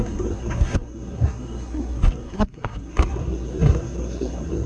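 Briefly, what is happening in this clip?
Water bubbling and gurgling in the fish tanks, a dense crackle over a steady low hum.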